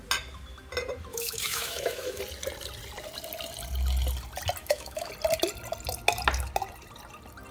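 Gasoline poured from one glass jar into another, splashing and trickling. There are a few sharp clicks of glass and a dull low thump about three and a half seconds in.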